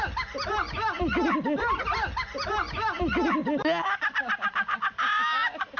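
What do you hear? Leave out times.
Women laughing and shrieking with high, cackling laughter, several voices overlapping.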